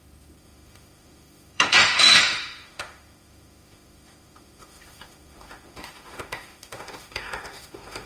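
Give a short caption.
Metal spoon clinking and scraping against a glass mixing bowl and small ceramic dishes while a fish-sauce mixture is stirred.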